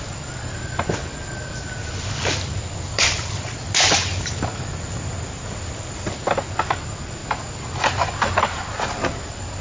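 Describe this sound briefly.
Repeated sharp knocks.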